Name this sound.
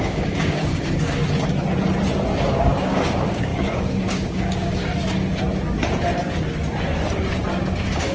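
terminal ambience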